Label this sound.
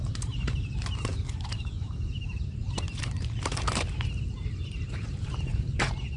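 bird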